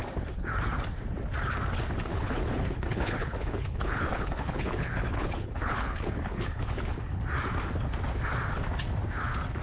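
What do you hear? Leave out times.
Mountain bike ridden fast down a rooted dirt trail: heavy wind buffeting on the camera's microphone.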